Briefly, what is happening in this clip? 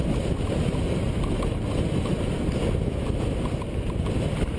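Mountain bike rattling and jolting down a loose rocky trail, with heavy wind buffeting on the handlebar-mounted action camera's microphone.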